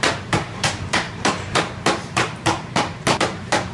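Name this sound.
baseball glove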